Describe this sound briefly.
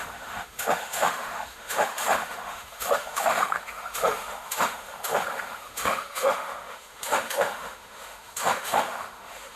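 Conical woven-bamboo fish traps being plunged again and again into shallow water.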